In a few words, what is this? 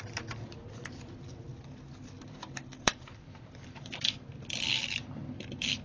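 paper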